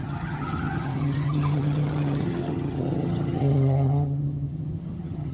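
A small hatchback's engine revving hard under acceleration on a cone course, its pitch climbing and dipping with the throttle. It drops back sharply about three and a half seconds in as the driver lifts off, and a short high squeal starts near the end.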